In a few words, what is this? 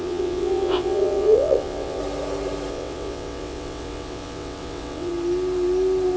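animal call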